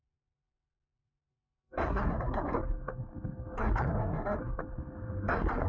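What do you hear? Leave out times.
Saiga 12 semi-automatic short-barrel 12-gauge shotgun firing high-brass slugs in quick succession: loud shots with ringing echo, the gun now cycling after earlier failures to extract.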